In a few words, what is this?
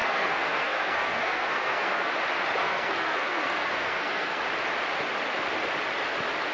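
stream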